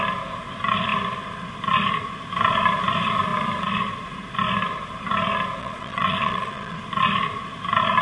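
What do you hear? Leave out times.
Fallow deer buck groaning in the rut.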